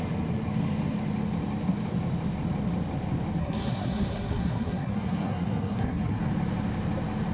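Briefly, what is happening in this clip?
On-board sound of a 2011 NABI 40-SFW transit bus with a Cummins ISL9 diesel engine and ZF Ecolife six-speed automatic transmission, running steadily, with steady tones from the driveline over the engine rumble.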